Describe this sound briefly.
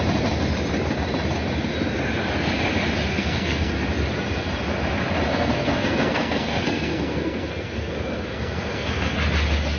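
Freight cars of a passing train rolling by close up: a steady, loud rumble and rattle of steel wheels on the rails.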